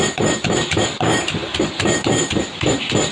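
Stone pestle pounding garlic and chilies in a heavy stone mortar, a steady run of sharp strikes at about four to five a second.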